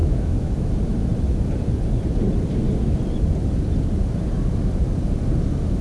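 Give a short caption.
Steady low rumble of wind on the microphone.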